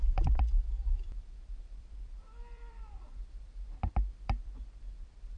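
A quick run of sharp clicks and knocks over a low rumble, then a short squeak that rises and falls in pitch, then a few more clicks.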